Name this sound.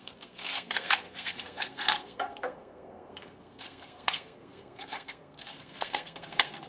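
metal sheet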